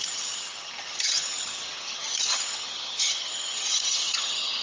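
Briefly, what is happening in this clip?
Fillet knife cutting through a plucked chicken's knee joint, ligament and cartilage.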